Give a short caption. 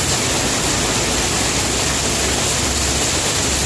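Heavy rain falling steadily: an even, constant hiss of a downpour.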